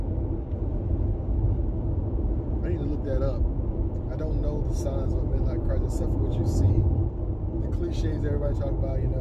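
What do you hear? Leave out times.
Steady low road and engine rumble inside a moving car's cabin.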